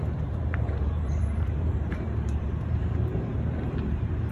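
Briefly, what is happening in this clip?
Steady low rumble, with footsteps on a wood-chip trail giving a few faint clicks and crunches over it.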